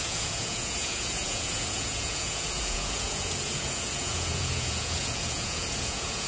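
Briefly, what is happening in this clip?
Stick (shielded metal arc) welding arc burning continuously on a plate held upright, a steady hiss with fine crackle.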